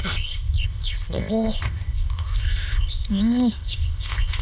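Ducks quacking, two short calls about two seconds apart, among many quick high chirps from small birds, over a steady low rumble.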